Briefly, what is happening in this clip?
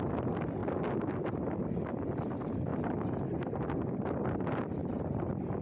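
Wind buffeting the microphone.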